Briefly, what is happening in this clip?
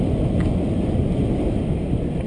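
Wind rumbling on a helmet camera's microphone as a mountain bike descends a dirt trail, with the knobby tyres rolling over the dirt.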